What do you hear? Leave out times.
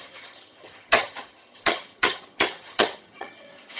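Heavy cleaver chopping bone-in salted goose on a thick round wooden chopping block.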